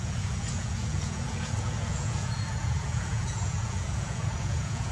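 Steady low rumble of wind buffeting the microphone, with faint high chirps now and then.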